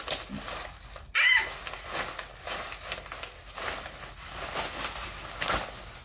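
Thin plastic packaging crinkling and rustling in bursts as packing cubes are pulled out of their bag. About one and a half seconds in, a short pitched vocal sound that rises and falls is the loudest thing.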